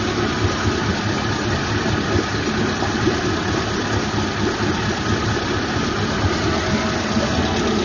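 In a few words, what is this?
outboard engine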